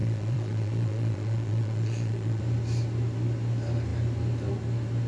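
A steady low hum with a hissy noise over it, with two faint rustles about two and three seconds in.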